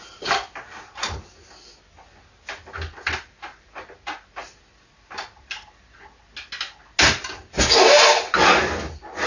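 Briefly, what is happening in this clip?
Clicks, knocks and rattles of a Ferex 216 mm sliding mitre saw being handled on a wooden table as its head and moving parts are worked by hand.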